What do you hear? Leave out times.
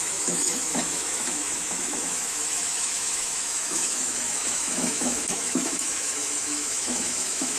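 Vegetables, paneer and noodles sizzling as they are stir-fried in a kadhai, with a steel spatula stirring and scraping and now and then clicking against the pan.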